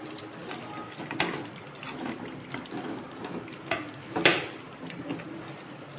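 Fried chicken pieces going into hot masala gravy in a pan and being stirred with a wooden spatula: a wet bubbling and sizzling with scraping, and two sharp clanks, the louder one about two-thirds of the way through.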